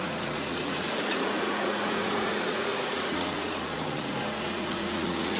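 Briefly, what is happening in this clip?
Sanitaire upright bag vacuum running steadily over carpet, its motor humming under a thin high whistle. Frequent ticks and rattles come from debris being sucked up.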